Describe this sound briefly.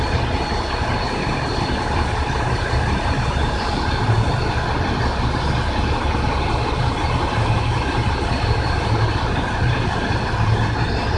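A steady low rumble, with a faint thin high whine that fades in and out: the distant electric motor and propeller of a small RC model plane in flight.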